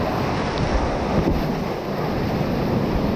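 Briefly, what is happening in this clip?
Whitewater rapids rushing steadily and loudly around a kayak running through them, heard close to the water.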